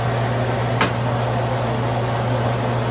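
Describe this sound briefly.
Steady hum of a running fan with a strong low drone, unchanging throughout.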